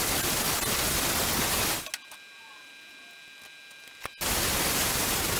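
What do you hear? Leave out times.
Angle grinder grinding down fresh welds on a steel car sill, a steady harsh hiss.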